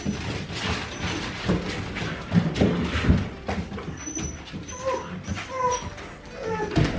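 Siberian husky puppies whimpering and yipping in play, with a few short high whines about four and a half to five and a half seconds in, over irregular scuffles and thumps of paws on the floor.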